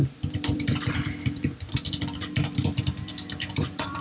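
Typing on a computer keyboard: a quick, uneven run of keystrokes over a steady low hum.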